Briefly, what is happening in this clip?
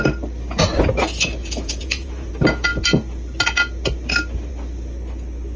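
Metal tongs clinking against a large glass jar as sliced vegetables are lifted in, in irregular sharp clinks with a brief glassy ring, some coming in quick clusters.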